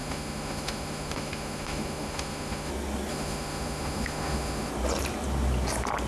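Light clicks of chopsticks and a soup spoon in a bowl of pho, then a person slurping broth from the spoon a few times in the last couple of seconds.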